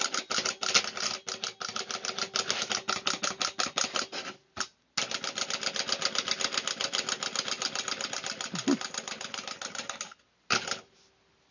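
Small plastic wind-up hopping eyeball toy running on its clockwork spring: a rapid, even ticking of hops on a hard surface over a faint steady whir. The run breaks off briefly near the middle and winds down to a stop about ten seconds in.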